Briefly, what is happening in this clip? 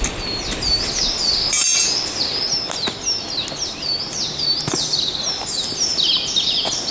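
Small birds singing steadily with quick repeated chirping phrases, over scattered sharp metal clinks of tongs against the stones as whole eggplants are laid on the embers.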